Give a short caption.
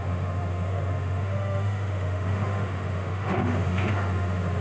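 Komatsu PC200-7 hydraulic excavator at work: its diesel engine runs at a steady low drone while the machine swings and spreads soil.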